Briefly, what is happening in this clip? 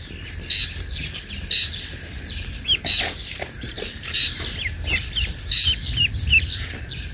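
A group of ducklings peeping: many short, high peeps repeating and overlapping, with light rustling in dry grass.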